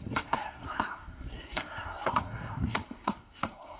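Steel axe chopping into a standing wooden block in an underhand chop, sharp cracking strikes, about two or three a second at an uneven pace.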